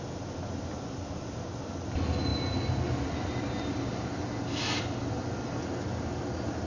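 A passenger train rolling over the rails, heard on board as a steady rumble. It gets louder suddenly about two seconds in, with a faint thin wheel squeal just after, and a short hiss a little past halfway.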